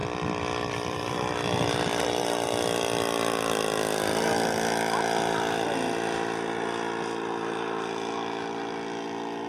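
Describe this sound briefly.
Radio-controlled Hangar 9 P-47 Thunderbolt model with an internal-combustion engine flying circuits.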